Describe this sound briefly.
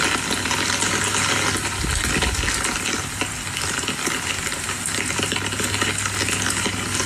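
Rain falling steadily, a crackly hiss of many small drops, with a low steady hum underneath that drops out and returns a few times.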